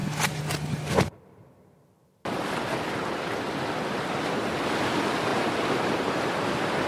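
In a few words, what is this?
ocean surf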